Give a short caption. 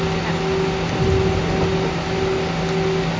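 Cabin noise of an Airbus A321 taxiing, heard through the fuselage.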